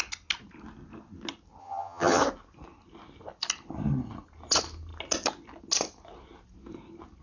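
Close-up eating sounds from seafood okra soup and fufu: chewing broken by about ten sharp crunches and smacks, the loudest about two and four and a half seconds in.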